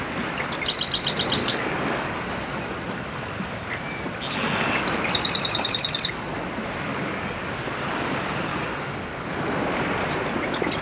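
Male marsh wren singing: three short, rapid rattling trills, each about a second long and spaced four to five seconds apart. The middle trill is the loudest, and the last one begins near the end.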